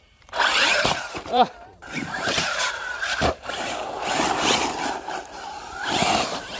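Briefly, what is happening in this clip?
Electric 1/8 RC buggy (HoBao Hyper VS on 4S) driving hard on dry dirt: its motor whine rises and falls over tyres scrabbling on loose ground.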